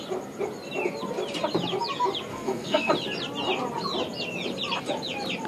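Chickens peeping: a rapid run of short, high chirps, each falling in pitch, several a second.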